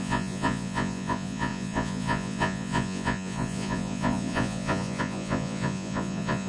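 Small electric motor driving a grinder, running with a steady hum and a sharp click about three times a second.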